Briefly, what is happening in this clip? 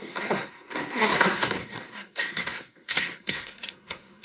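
Mason's trowel working cement mortar: irregular scraping and clicking of the blade in the bucket and against the stone wall, with several sharper knocks.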